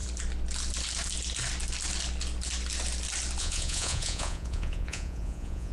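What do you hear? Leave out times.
Foil wrapper of a Bowman football card pack being torn open and crinkled by hand.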